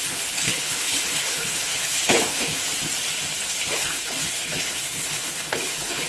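Mutton curry sizzling and hissing in a hot pan after a little water has been added, with a spatula stirring and scraping the meat; short scrapes stand out about two, four and five and a half seconds in.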